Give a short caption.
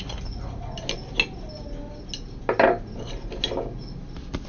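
Small carving knife whittling a stick of wood by hand: faint short slicing and scraping strokes with a few sharper clicks.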